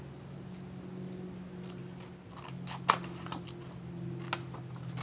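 Scissors snipping through a printed photo: a few short, sharp clicking cuts, the loudest about three seconds in, over a low steady hum.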